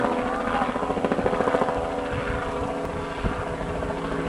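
Steam locomotive hauling a train in the distance, its exhaust beating fast and steady; louder in the first couple of seconds, then fading a little.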